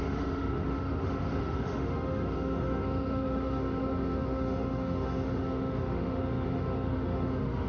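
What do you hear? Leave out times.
Onboard sound of a 2007 New Flyer D40LFR diesel city bus under way: a steady engine and drivetrain drone with scattered rattles.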